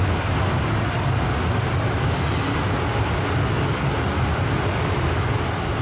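MTR M-Train (Metro-Cammell electric multiple unit) running through the station without stopping, heard from the platform behind the screen doors: a steady low rumble of wheels and running gear.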